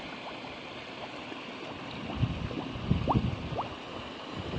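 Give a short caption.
Steady gurgling of running water in a koi pond, with a few short splashes and slurps now and then from koi breaking the surface.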